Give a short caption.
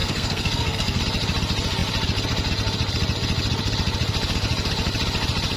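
Homemade circular saw bench running steadily, its blade ripping waru (sea hibiscus) boards into battens, a continuous loud drone of the spinning blade and its drive.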